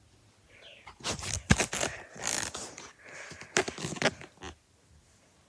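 Rustling fabric and handling knocks as a doll's jacket is pulled onto a baby doll, starting about a second in, with a sharp knock about one and a half seconds in.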